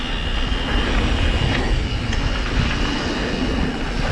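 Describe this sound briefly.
Wind buffeting the microphone of an action camera and mountain-bike tyres rolling over a dirt and gravel trail at speed, a steady loud rushing rumble. A thin high whine comes and goes in stretches.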